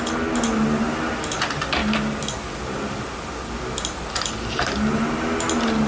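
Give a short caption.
Computer mouse and keyboard clicks, scattered and irregular, as 3D models are moved and copied.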